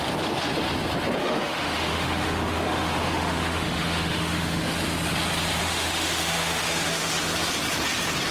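Airbus A320's IAE V2500 turbofan engines at takeoff power as the jet climbs away: a loud, steady rushing noise, with a low steady hum joining about one and a half seconds in.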